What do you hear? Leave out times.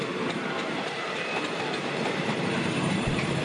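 Diesel railcar of the State Railway of Thailand sounding its horn.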